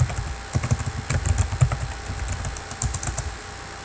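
Typing on a computer keyboard: a quick, irregular run of keystroke clicks as a word is typed and entered.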